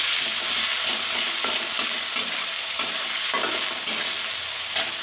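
Chopped onions sizzling in hot oil in a metal kadhai. A spatula clicks against the pan several times as they are stirred.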